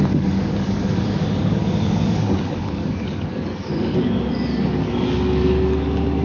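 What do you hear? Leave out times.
PAZ Vector Next city bus running along the road: steady engine and road rumble.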